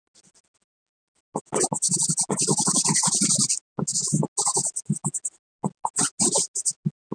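Pencil scratching across drawing paper in quick shading strokes, starting about one and a half seconds in, with a brief break just before four seconds, then thinning to separate strokes near the end.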